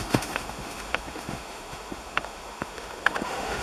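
Hooves of Jersey cows galloping over snow-covered ground: a handful of scattered, irregular thuds.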